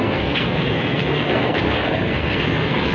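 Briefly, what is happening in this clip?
A train running at speed, heard from its open doorway: a steady rumble with wheels clicking and clattering over rail joints.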